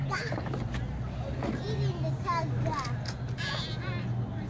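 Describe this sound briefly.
Young children playing, babbling and calling out in high voices, with short squeals, over a low steady hum.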